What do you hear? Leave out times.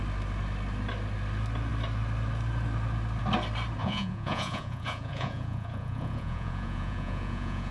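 Case 580 Super K backhoe loader's four-cylinder diesel engine running as the machine drives and works through brush, its pitch shifting a few times.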